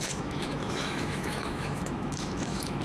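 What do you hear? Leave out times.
Close-miked biting and chewing of crispy fried chicken, with scattered sharp crunches and wet mouth clicks.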